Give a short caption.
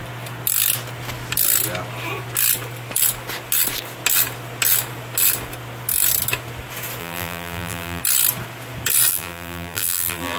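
A 14 mm ratcheting wrench clicking through stroke after stroke as it tightens the top nut of a car's rear shock absorber.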